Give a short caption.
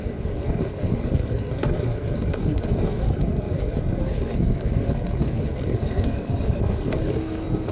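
Wind buffeting the microphone as a steady low rumble.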